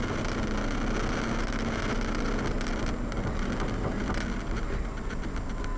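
Rock truck's diesel engine running steadily while the truck drives over a rough dirt haul road, heard from inside the cab, with scattered knocks and rattles.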